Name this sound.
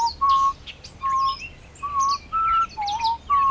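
whistled call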